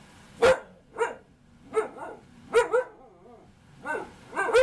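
Young Siberian husky 'talking back': a run of about ten short bark-like yowls, some in quick pairs, each bending up and down in pitch. It is the demanding vocalising of a husky that wants something.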